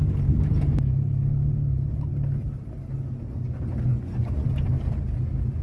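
Off-road 4x4's engine running steadily as it drives a forest track, with a couple of short knocks about half a second in. The engine note eases briefly about two and a half seconds in.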